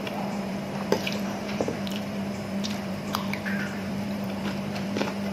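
Mouth sounds of chewing fried rice and egg, with a few short clicks of a metal spoon and fork against a ceramic bowl, over a steady low hum.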